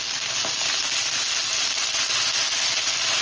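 Chicken pieces sizzling steadily in their rendered fat in a stainless-steel Saladmaster skillet while chili sauce is spooned over them, with one faint click just under a second in.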